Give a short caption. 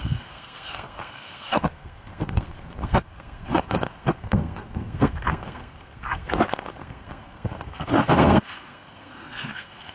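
Irregular knocks, thuds and rustling of things being handled at close range, like a door or panel being moved.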